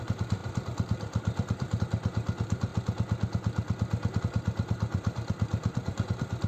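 Yamaha YTX125's single-cylinder four-stroke engine idling steadily, an even train of exhaust beats at about eleven a second.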